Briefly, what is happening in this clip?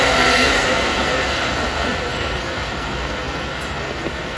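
Kode 165, an old electric car with nose-suspended traction motors, pulling away slowly with a transfer train behind it. Motor hum and rolling rumble.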